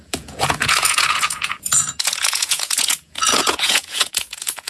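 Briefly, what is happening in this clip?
Hard, dry hamster snacks (cereal rings and dried stick-shaped pieces) spooned into a glass jug on a kitchen scale, clattering and clinking against the glass in repeated bursts with short pauses between.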